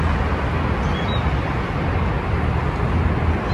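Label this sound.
outdoor ambience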